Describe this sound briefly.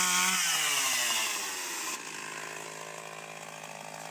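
Petrol chainsaw cutting through a log at full throttle.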